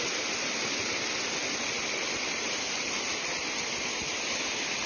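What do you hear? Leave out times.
Waterfall: the steady, full rush of falling water, holding an even level throughout.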